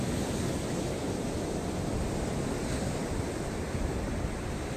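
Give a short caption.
Rough sea surf breaking on a sandy beach: a steady wash of waves that swells louder a few times, with wind buffeting the microphone.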